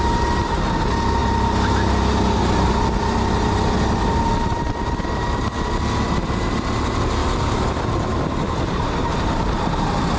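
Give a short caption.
Sodikart go-kart engine running hard on track.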